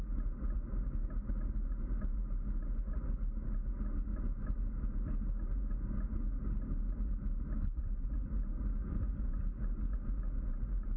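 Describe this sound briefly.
Steady wind rush and low rumble on the microphone of a GoPro mounted on a road bike riding at speed, mixed with road noise from the bike rolling on asphalt.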